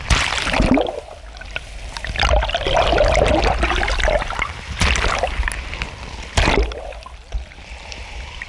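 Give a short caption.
Small sea waves breaking and washing over a camera at the waterline in shallow surf.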